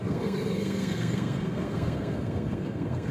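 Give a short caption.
Honda Click 125i scooter's single-cylinder engine running steadily while riding along, its pitch shifting a little with the throttle.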